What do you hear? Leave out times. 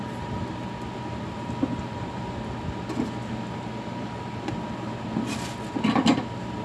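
Jeon (Korean battered vegetable pancakes) frying in oil in pans, a steady sizzle.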